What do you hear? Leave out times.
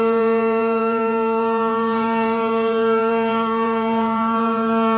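ACA Allertor 125 (8/12) outdoor warning siren sounding its steady alert signal: one held tone with many overtones.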